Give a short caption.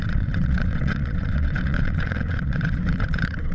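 Cross bike coasting down a concrete path: a steady rumble of wind on the microphone and tyres on the concrete, with scattered clicks and knocks from bumps.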